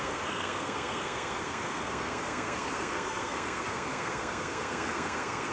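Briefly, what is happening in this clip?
Steady wash of surf on a beach, an even rushing noise with no breaks.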